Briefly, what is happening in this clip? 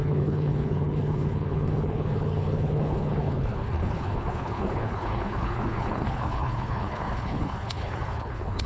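Wind and road noise on a cycling GoPro's microphone.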